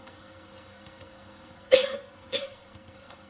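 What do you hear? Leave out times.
A pause with a faint steady hum.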